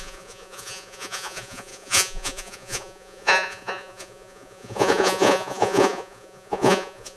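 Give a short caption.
Scattered clicks, taps and light plastic-and-metal clatter from hands and tweezers working a replacement keyboard into an HP Envy x360 laptop's top case and handling its ribbon cables.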